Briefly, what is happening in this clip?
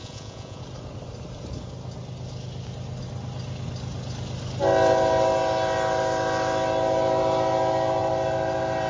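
Diesel freight locomotive horn sounding a chord in the grade-crossing pattern (long, long, short, long) over the steady low rumble of diesel engines.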